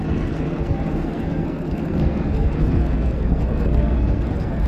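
Steady low rumble of wind on the microphone, with a baitcasting reel being cranked in.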